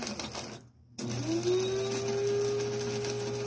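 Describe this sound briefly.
Electric blade coffee grinder running, whirring steadily as it grinds dried hot peppers and their seeds into powder.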